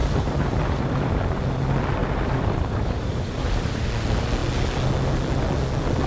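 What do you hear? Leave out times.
Yuneec Q500 quadcopter's motors and propellers humming steadily in flight, under a rush of wind on the microphone.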